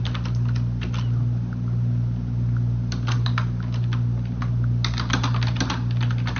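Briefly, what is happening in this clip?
Typing on a computer keyboard in bursts of quick keystrokes separated by short pauses, over a steady low hum.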